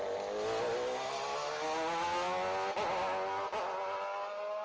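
A hillclimb competition car's engine accelerating under load, its pitch climbing steadily, with two brief sharp breaks in the note about three seconds in.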